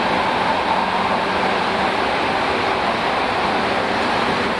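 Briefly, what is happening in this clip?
Tokyu 8500 series electric train with Hitachi GTO inverter control running at speed, heard from inside the car: a steady rushing rumble of wheels and running gear.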